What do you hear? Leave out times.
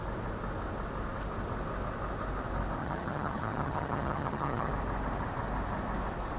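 Heavy diesel engine of construction machinery running steadily, a dense low rumble with faint whines that shift in pitch now and then.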